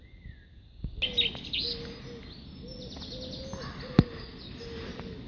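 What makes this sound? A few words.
bird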